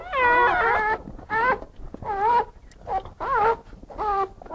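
Newborn goldendoodle-cross puppies whimpering and squeaking: a string of short, high, wavering cries, several overlapping about half a second in, then single cries coming roughly every half second to second.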